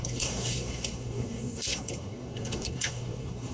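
Clothes hangers clicking and scraping along a clothing rack as shirts are pushed aside: a run of sharp, irregular clicks, the loudest about halfway through.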